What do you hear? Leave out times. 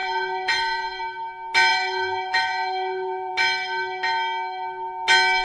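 Church bells ringing in quick repeated strikes, each stroke leaving a steady hum.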